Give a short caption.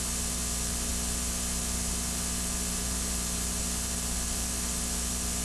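Steady hiss with a low electrical mains hum, unchanging throughout: the line noise of a blank videotape playback with no programme sound.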